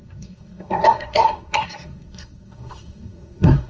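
Hard objects being handled: three quick clinks with a short ringing tone about a second in, a fainter clink later, then one heavy thump near the end.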